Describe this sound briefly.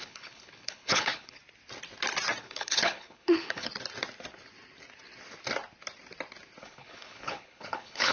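Cardboard toy box and its plastic packaging being torn and pulled open by hand: irregular tearing and crinkling.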